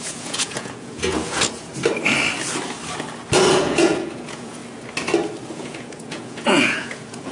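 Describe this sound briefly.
Scattered metallic clanks and knocks from a sheet-metal car body panel being handled and pushed into place.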